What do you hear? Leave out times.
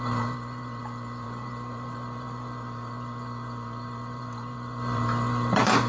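Steady electrical mains hum, with a few light clicks and taps from small hand tools being handled over the laptop.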